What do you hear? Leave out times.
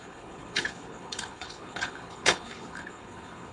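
Light clicks and taps of a laptop motherboard and its cooling fan being handled and fitted together with gloved hands: about five scattered knocks.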